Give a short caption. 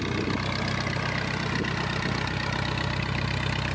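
A de Havilland Tiger Moth's four-cylinder inverted piston engine running with the propeller turning, its pitch rising and falling with the throttle.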